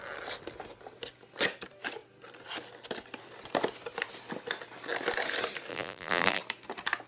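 A small cardboard booster box being slit open with a slender tool, its flaps pried back and the plastic-wrapped figure pulled out: irregular scraping, tearing and rustling of card and plastic with sharp clicks.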